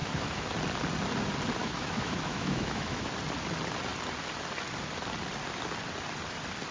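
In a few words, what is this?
rain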